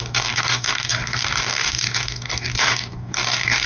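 Clear plastic bag crinkling as hands unwrap a small vinyl figure, with one sharp, loud crackle about three-quarters of the way through.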